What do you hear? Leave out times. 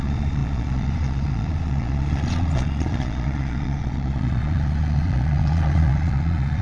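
Straight-piped diesel engine of a New Holland 7840 tractor running steadily at working revs while powering a baler-wrapper.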